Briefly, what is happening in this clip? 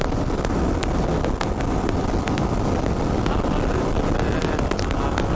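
Wind buffeting the microphone of a Yamaha sport motorcycle ridden at around 100 km/h on a highway, a steady loud rush with the bike's engine running underneath.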